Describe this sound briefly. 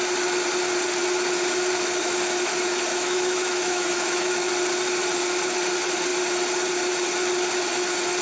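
Vitamix blender running at high speed with a steady motor whine, blending pineapple, yogurt, coconut milk and ice into a smoothie.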